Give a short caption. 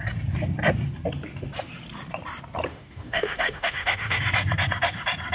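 French bulldog panting in quick, uneven breaths while straining at a stick.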